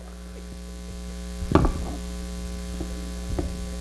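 Electrical mains hum buzzing steadily through the PA from an instrument cable pulled out of the keyboard, its loose plug still live, growing a little louder over the first second or so. A sharp knock comes about two seconds in, and two fainter knocks follow.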